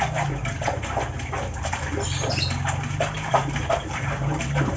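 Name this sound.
dog splashing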